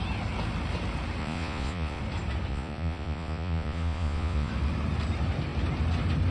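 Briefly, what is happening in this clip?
A John Deere farm tractor's engine running as it drives by pulling a roller packer over the dirt track.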